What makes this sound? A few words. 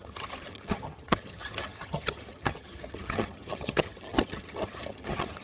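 knocking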